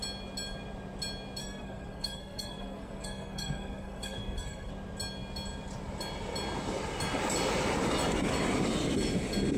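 Level-crossing warning bell ringing in a steady repeating rhythm, stopping about halfway through. A Czech Railways Regionova diesel railcar then passes over the crossing, getting louder, its wheels clacking over the rail joints, before it fades.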